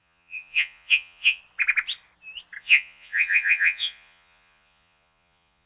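Yellow-billed blue magpie calling: a series of short, sharp calls, including two quick runs of four or five notes, stopping just after four seconds in.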